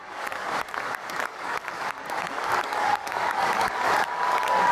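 Arena audience applauding, with sharp individual claps close by standing out of the crowd's clapping. About three seconds in, a steady high tone like a held whistle comes in over it.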